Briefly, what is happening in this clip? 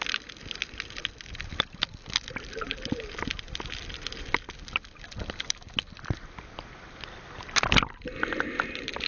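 Underwater sound picked up by a submerged camera on a coral reef: a steady hiss of water over a dense, irregular crackle of small clicks.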